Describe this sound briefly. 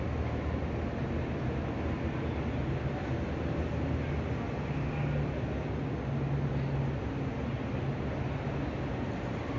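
Vintage GAZ cars driving past in a procession, engines running steadily.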